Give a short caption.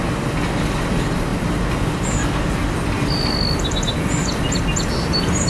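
Freight train coal hoppers rolling slowly past, with the steady rumble of their steel wheels on the rails.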